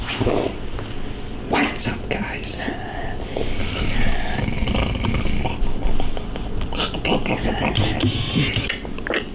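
Hushed, whispered talk, with a few short clicks.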